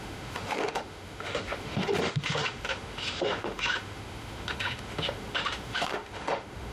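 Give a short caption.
Protective plastic film being peeled and crinkled off the glossy body of a new air fryer.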